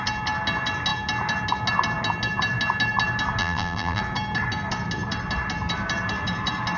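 Grade-crossing warning bell ringing in rapid, even strikes, about five a second, over a low rumble.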